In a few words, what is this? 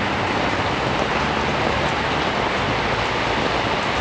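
rain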